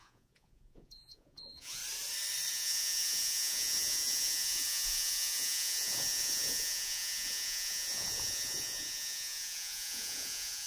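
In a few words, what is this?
electric reel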